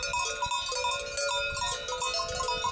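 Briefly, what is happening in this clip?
Cowbells on grazing cattle clanking continuously, several bells of different pitches ringing over one another.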